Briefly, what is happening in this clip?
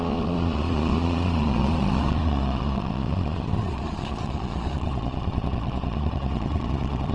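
Polaris Scrambler 850 ATV's parallel-twin engine running close up from on board, its revs rising and falling with the throttle.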